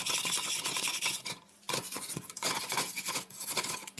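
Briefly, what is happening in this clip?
Hand wire brush scrubbing rust and flaking paint off the steel platter and frame of an old spring dial scale, in quick back-and-forth strokes with a couple of short pauses.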